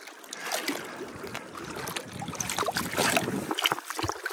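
Shallow lake water splashing and sloshing around a landing net held in the water, with a cutthroat trout moving in it as it is let go. The splashes come as many short, irregular strikes and grow louder toward the middle.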